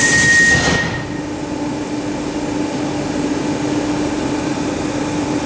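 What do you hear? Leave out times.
Stockholm Metro C14 train heard from inside the car as it runs along a platform and comes to a stop.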